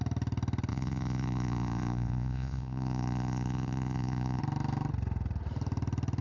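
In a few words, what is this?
motorcycle engine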